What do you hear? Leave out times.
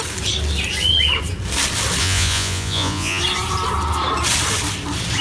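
Birds chirping and calling now and then over rustling and handling noise.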